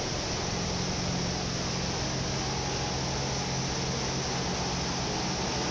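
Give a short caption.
Tissue paper production machinery running: a loud, steady mechanical roar with a low hum underneath that does not change.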